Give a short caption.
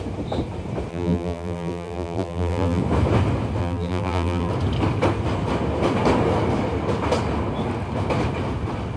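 Train running at speed, heard from an open carriage window: wheels clattering over the rails with a steady rumble.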